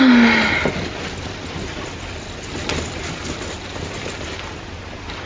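A woman's voice for about a second, falling in pitch, then a quiet room with faint rustling as a jacket is handled and a few soft clicks about two and a half seconds in.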